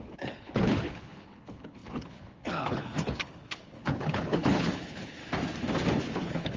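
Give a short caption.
Sheet-metal cabinet of a discarded washing machine being tipped and handled: repeated irregular clanks, thuds and scrapes of its metal casing.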